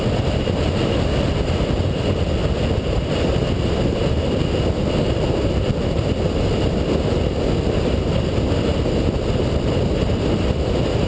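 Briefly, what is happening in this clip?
Steady wind rush over an outside-mounted camera, mixed with the drone of a 2007 Shelby GT500's supercharged 5.4-litre V8 cruising at speed on a straight.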